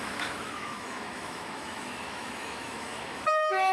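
Steady rumble of diesel multiple units idling, then near the end a loud two-tone train horn: a short higher note dropping to a longer lower one.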